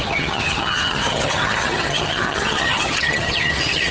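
Waterfowl honking: a scatter of short, separate calls.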